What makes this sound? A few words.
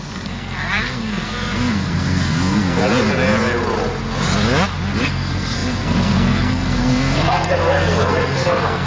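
dirt bike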